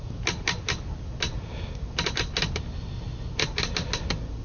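Scattered sharp plastic clicks and taps, single and in small quick clusters, as the channel-number dial discs and plastic gears of a 1960s Sylvania colour TV's tuner dial assembly are handled and fitted together.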